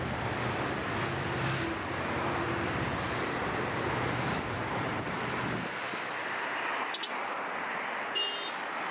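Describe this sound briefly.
Steady noise of dense multi-lane highway traffic. Under it.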